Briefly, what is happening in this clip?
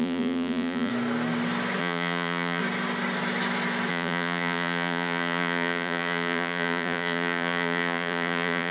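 Microwave oven running with a steady electrical hum while a dead lithium-ion battery pack burns inside.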